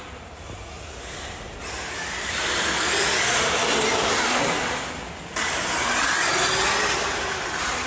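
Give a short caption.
Electric hobby-grade RC monster truck with a Castle 2100 kV brushless motor, driven hard on a concrete floor: motor and drivetrain noise with tyre noise, rising and falling in pitch and loudness in repeated surges as it accelerates and slows.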